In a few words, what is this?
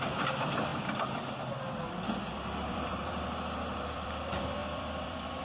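garbage truck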